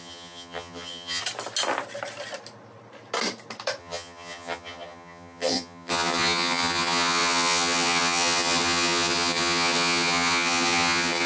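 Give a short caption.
A few scattered clicks and crinkles.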